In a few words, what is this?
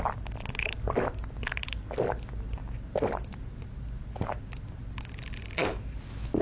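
person drinking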